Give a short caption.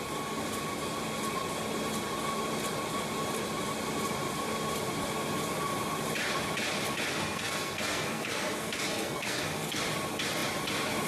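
Envelope window patching machine running: a steady mechanical hum with a thin steady whine.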